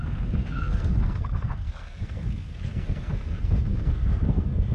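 Mountain bike ridden over rough dirt trail: wind buffeting the microphone over a low rumble of tyres, with many short rattling knocks from bumps.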